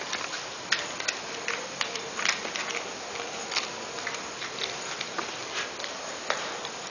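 Irregular light clicks and taps as a Belgian Shepherd Groenendael puppy bites and paws at a small plastic wind-up toy mouse on the floor.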